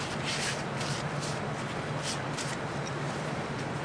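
A wet paper towel rubbing and rustling on a welded stainless steel plate as it wipes off citric-acid passivation paste, with a few faint short scrapes, over a steady low hum.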